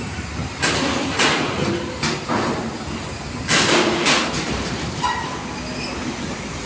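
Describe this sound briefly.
Loaded diesel trucks driving off a ferry onto the steel loading ramp: a steady engine and traffic rumble, with a series of loud metallic clanks and bangs as the trucks roll over the steel ramp plates.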